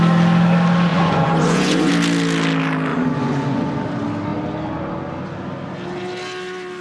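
BMW M6 GT3 race car's twin-turbo V8 pulling away and fading into the distance. Its note climbs slowly and drops sharply at upshifts, about one and a half seconds in and again near the end.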